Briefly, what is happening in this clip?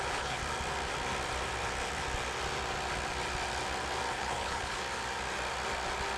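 Ryobi brushless cordless impact drivers hammering continuously as they drive 10-inch, 3/4-inch lag screws into timber with no pilot hole, under heavy load. The impacts come as a steady, rapid rattle without a break.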